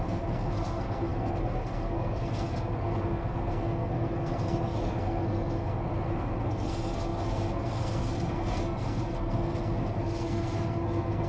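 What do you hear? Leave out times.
John Deere 550K crawler dozer's diesel engine running steadily while grading, with intermittent clatter.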